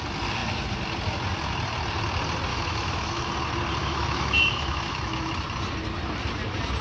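Diesel engine of a red MSRTC state transport bus running steadily, a low rumble. The audio opens with a sudden knock, and a brief high-pitched beep sounds about four seconds in.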